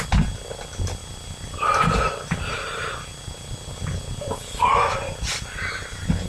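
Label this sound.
breathing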